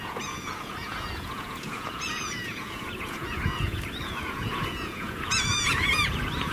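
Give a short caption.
Dawn chorus of many wetland birds calling over each other, with honking calls among them.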